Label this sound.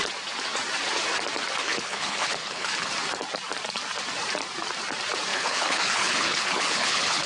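rain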